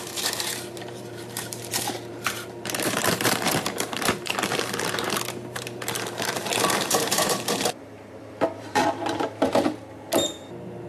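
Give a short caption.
Parchment paper crinkling and rustling as it is unrolled and handled, with many sharp crackles and tearing sounds.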